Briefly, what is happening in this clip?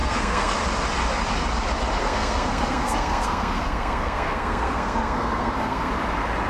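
Boeing 757 jet airliner on landing approach passing close by, its twin engines making a loud steady jet noise.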